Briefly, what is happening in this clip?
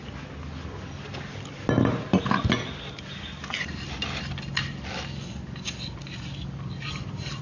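Metal parts of a rusty electric motor being handled during disassembly.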